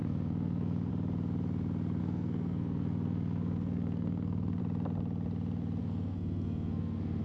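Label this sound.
engine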